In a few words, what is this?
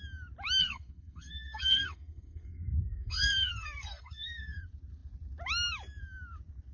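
cat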